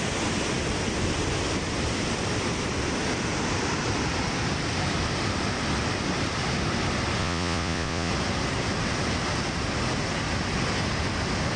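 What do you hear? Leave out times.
Muddy floodwater rushing and churning over rocks in a river swollen by monsoon rain: a steady, dense rush of water.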